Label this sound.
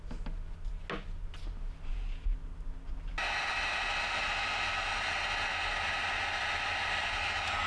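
power tool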